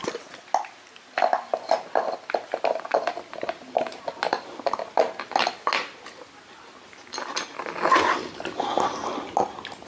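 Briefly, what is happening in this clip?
Boxer puppy gnawing a long hard chew: irregular teeth clicks, scrapes and crunches.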